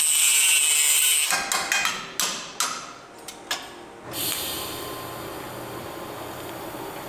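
An aerosol spray can hissing for about a second and a half, then several sharp hammer taps on sheet metal bodywork. From about halfway in, a steady hiss with a low hum from arc welding.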